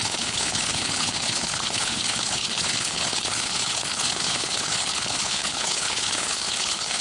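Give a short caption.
Water from a 2 HP eight-stage V4 submersible pump pouring steadily out of a 2-inch delivery pipe and splashing onto the ground.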